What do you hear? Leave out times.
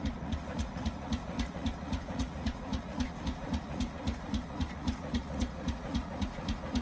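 1919 Fairbanks Morse 75 hp two-cylinder diesel engine running steadily.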